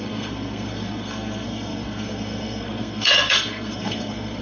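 Two sharp clinks of kitchenware in quick succession about three seconds in, over a steady low hum.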